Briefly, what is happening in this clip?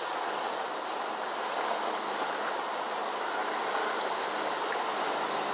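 Steady rushing of a flooded creek's flowing water.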